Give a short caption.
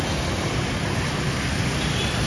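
Steady street traffic noise, a low rumble of passing vehicles.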